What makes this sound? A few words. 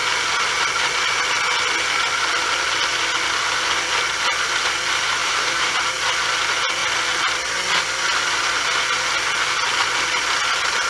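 blender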